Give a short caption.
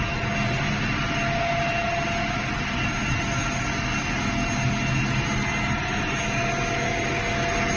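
PE plastic pipe extrusion line running: a steady machinery noise, a broad hiss carrying several constant hums and tones that holds an even level throughout.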